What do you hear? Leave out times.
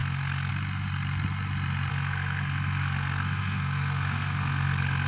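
Diesel tractor engines running steadily, a low even drone that holds the same pitch throughout.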